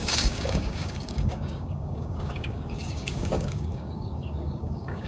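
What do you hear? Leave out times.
A scrub-jay moving about on the ground.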